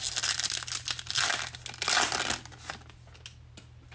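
Foil wrapper of a 2021 Bowman baseball card pack being torn open and crinkled by hand. The crackling is loudest a little after two seconds and stops about three seconds in, leaving a few faint ticks.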